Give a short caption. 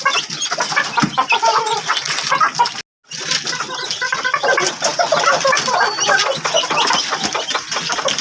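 White Polish chickens clucking continuously, many short calls overlapping one another.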